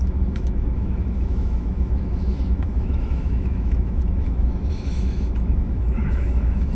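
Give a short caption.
A man chewing a mouthful of crispy fried chicken sandwich, with faint soft mouth clicks, over a steady low rumble inside a parked car.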